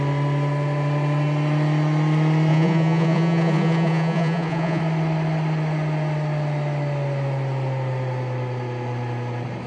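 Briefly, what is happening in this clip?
BMW S1000XR's inline-four engine pulling in sixth gear at low rpm, running smoothly.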